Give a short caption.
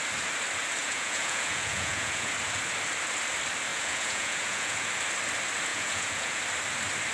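Heavy rain falling steadily on the ground and pouring off a roof edge, a dense continuous hiss.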